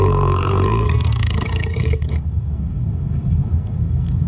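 A woman's long, loud burp that stops about two and a half seconds in, followed by a low rumble.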